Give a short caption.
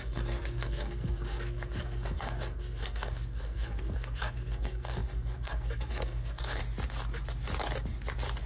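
Paper dollar bills rustling and flicking as they are counted off one by one by hand, many quick crisp paper sounds, over a steady low hum.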